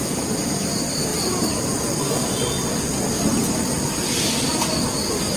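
Steady insect chorus, several high-pitched shrill tones held without a break, over a low steady background noise.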